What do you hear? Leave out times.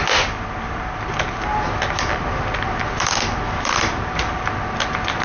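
Hilti SF 6H-A22 cordless hammer drill handled with a flat battery, so the motor does not run. Its front chuck collar is turned by hand and clicks through its detents in scattered ratcheting clicks.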